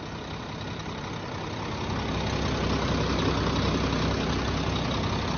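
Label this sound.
truck engine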